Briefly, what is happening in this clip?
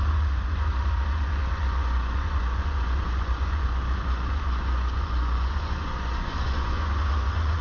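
Go-kart engine running steadily at racing speed, heard close up from the kart itself.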